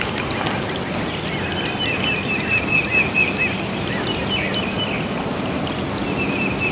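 Light rain falling on a pond's surface, a faint steady hiss, with faint high-pitched trills repeating in the background.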